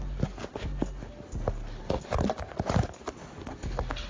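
Handling noise close to a phone's microphone as it is set down and propped up: a run of light knocks and bumps, with a louder cluster about two and a half seconds in.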